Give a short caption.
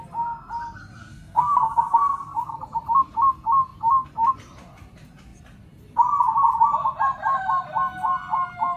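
Zebra doves (perkutut) cooing back and forth. About eight phrases of quick staccato coos come one after another with short gaps.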